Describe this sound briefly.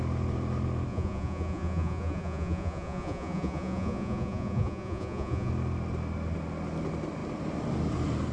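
Small motorbike engine running under way, its note shifting up and down several times through the ride.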